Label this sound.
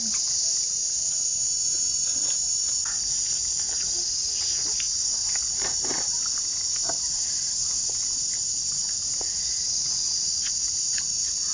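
insects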